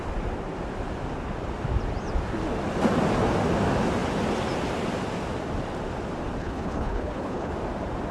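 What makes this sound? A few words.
ocean waves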